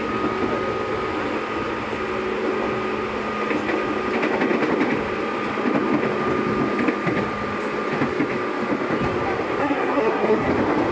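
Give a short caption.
KRL electric commuter train running at speed, heard from inside the carriage: a steady rumble of wheels on rail with a steady high hum running through it.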